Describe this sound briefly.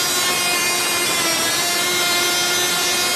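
Twin-cylinder Cox model two-stroke glow engine running at high speed with a steady high-pitched buzz.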